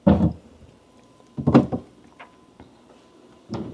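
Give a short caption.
Refrigerator door opening and closing, with knocks and thunks of things being shifted and set down inside.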